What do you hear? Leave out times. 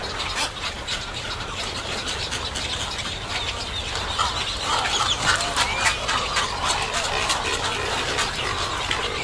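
Continuous mixed calling from a nesting waterbird colony of egrets, roseate spoonbills and cormorants.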